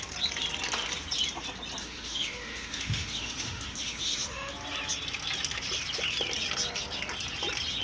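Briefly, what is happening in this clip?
Country chickens clucking and calling around a coop, mixed with many short, high chirps.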